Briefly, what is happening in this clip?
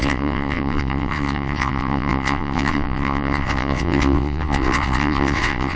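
Trail motorcycle engine running steadily at low speed along a rough dirt track, heard from a camera carried on the bike, with frequent sharp knocks and rattles from the ruts and bumps.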